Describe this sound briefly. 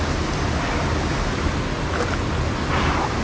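Steady rushing wash of water in a shallow creek, with no clear separate splashes.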